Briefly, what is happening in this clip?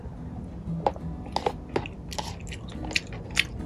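Close-miked eating of ramen.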